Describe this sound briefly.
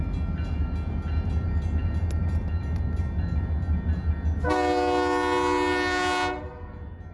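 Horn of a Union Pacific EMD SD40N diesel locomotive leading a light-engine move, sounding the grade-crossing signal: two long blasts, a short one.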